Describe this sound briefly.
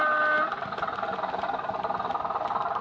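Model Class 205 'Thumper' DEMU's DCC sound decoder playing the diesel engine running sound through a small speaker.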